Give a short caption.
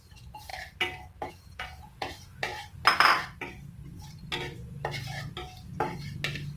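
Wooden spatula scraping and knocking against a non-stick kadai in quick, irregular strokes, stirring chopped almonds, cashews and cardamom as they fry in ghee. A steady low hum runs underneath.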